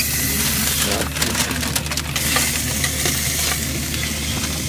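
Hot stones sizzling against the meat inside a marinated pig carcass as they are packed into the cavity to cook it from within (boodog). The hiss is steady, with a few sharp clicks scattered through it.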